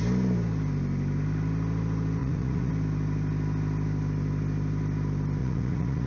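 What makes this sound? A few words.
car exhaust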